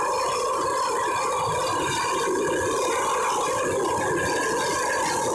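AV-8 Harrier jump jet's Pegasus turbofan engine running very loud and steady overhead, a constant jet whine over the noise of the thrust.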